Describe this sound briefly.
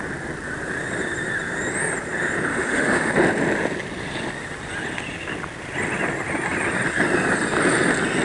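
Traxxas E-Maxx electric RC monster truck driving over loose gravel.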